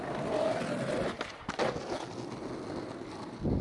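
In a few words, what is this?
skateboard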